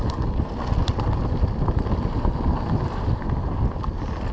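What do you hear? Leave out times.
Mountain bike descending fast over a rough dirt singletrack: constant wind noise on the microphone with the rumble of tyres on dirt and frequent rattles and clatters from the bike.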